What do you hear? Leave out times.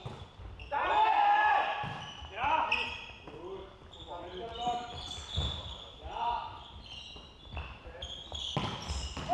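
Volleyball play in a large echoing sports hall: sharp slaps of the ball being struck and hitting the floor, spread through the rally, among the players' shouted calls.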